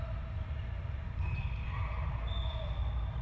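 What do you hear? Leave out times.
Indoor volleyball rally.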